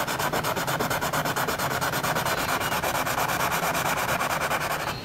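White Conté crayon rubbed onto tan board in quick, even back-and-forth strokes, a faint scratchy rubbing that stops near the end.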